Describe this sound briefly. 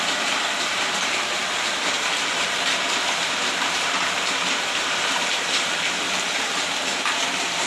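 Mustard oil expeller mill running: the 24-bar screw expeller and its flat-belt drive give a steady, dense mechanical clatter with frequent light ticks.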